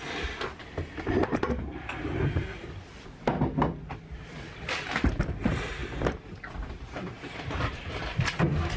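Irregular knocks, thumps and rustling from handling things in a kitchen: a large wooden board being moved and bumped at the sink, with low rumble from the camera being carried.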